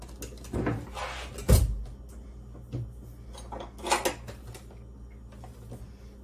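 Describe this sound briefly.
Metal kitchen utensils clattering in an open drawer as a hand rummages through its plastic baskets for a spoon.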